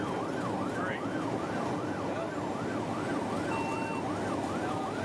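Fire engine siren in fast yelp mode, a wail rising and falling about three times a second, heard from inside the moving truck's cab over steady engine and road noise.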